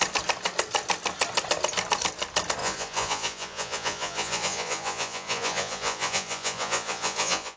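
Wood-and-metal automaton mechanism running, its cams, cranks and linkages making a rapid, even clicking clatter of about seven or eight clicks a second, with a brief break near the end.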